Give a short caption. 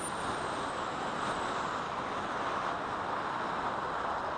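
Steady rush of wind and propeller noise picked up by an FPV flying wing's onboard camera in fast, low flight.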